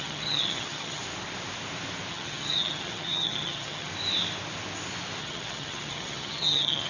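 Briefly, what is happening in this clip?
Javan grey-throated white-eye (opior jawa) calling.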